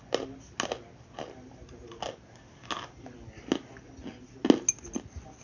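A person chewing a stick of Cra-Z-Art chalk, the chalk crunching between the teeth in irregular crunches about every half second.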